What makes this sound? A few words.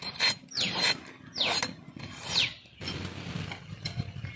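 knife scraping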